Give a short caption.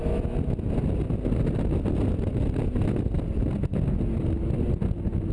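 Honda S2000 inline-four engine heard from inside the open-top cockpit at track pace.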